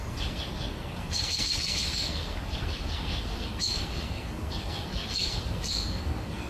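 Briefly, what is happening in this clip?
Sparrows chirping.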